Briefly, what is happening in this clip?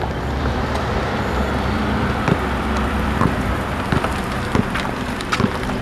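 Basketball bouncing on a concrete driveway.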